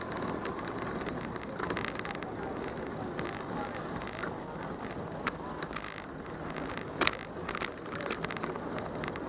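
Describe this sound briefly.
Riding noise picked up by a camera mounted on a bicycle: a steady wash of tyre and wind noise over pavement, with sharp rattles and clicks from the bike jolting over bumps.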